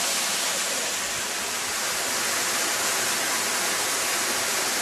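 Waterfall pouring into a rock pool: a steady, even rush of falling and splashing water.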